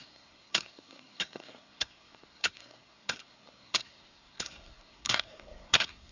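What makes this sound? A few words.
hoe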